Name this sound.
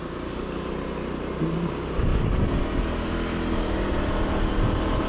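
scooter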